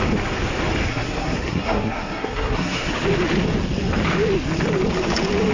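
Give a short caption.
Hardtail mountain bike riding down a dirt singletrack: steady wind buffeting the camera microphone over tyre noise on the dirt and the bike rattling over bumps.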